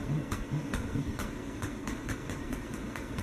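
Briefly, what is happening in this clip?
Computer keyboard keys being typed.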